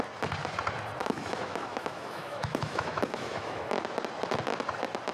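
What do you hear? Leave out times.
Aerial fireworks shells bursting overhead.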